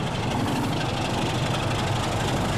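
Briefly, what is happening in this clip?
Class 73 electro-diesel locomotive passing close by on its diesel engine, hauling passenger coaches whose wheels clickety-clack over the rail joints.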